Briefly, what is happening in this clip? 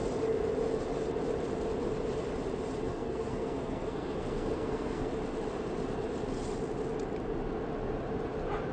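Inside a moving Shinbundang Line subway car.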